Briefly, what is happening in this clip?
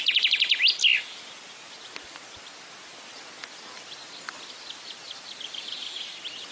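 A bird's call.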